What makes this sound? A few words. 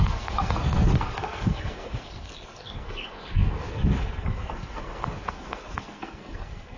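wind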